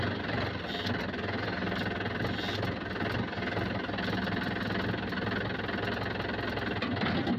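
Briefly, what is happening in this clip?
Farm tractor's diesel engine running, heard from the driver's seat.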